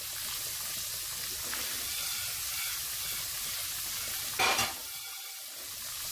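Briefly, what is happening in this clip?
A flour-dredged fish fillet frying in hot oil in a nonstick frying pan over medium-high heat, with a steady sizzle.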